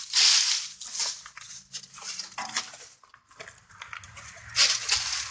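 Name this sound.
footsteps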